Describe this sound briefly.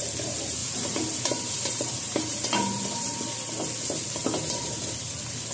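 Sliced onions sizzling as they fry in hot oil, stirred with a wooden spatula that scrapes and knocks against the pan now and then.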